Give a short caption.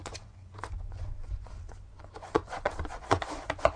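A cat's claws raking and scratching a corrugated cardboard scratcher in excited bursts.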